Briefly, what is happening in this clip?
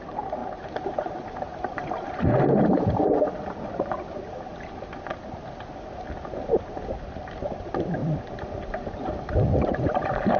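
Water heard through a camera held under water: a low, muffled sloshing with three louder rushes of water and bubbles, the last tailing off slowly.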